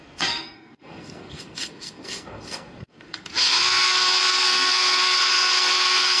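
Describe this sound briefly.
A handheld power tool running in four bursts on a steel bracket clamped in a bench vise, each burst a steady whine that starts and stops abruptly.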